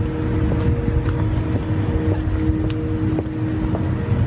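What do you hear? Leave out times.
Steady mechanical drone of outdoor building machinery such as ventilation and air-conditioning equipment.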